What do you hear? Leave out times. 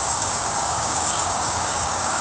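Steady, even insect buzzing, high-pitched, with a low hum underneath.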